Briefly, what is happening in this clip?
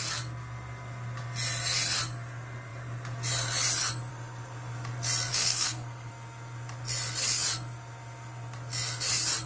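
Cat Claw band sawmill blade sharpener grinding the blade tooth by tooth.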